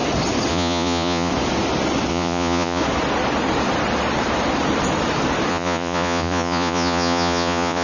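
Shallow river running over a stony bed: a steady, even rush and babble of water. A few brief high chirps sound over it.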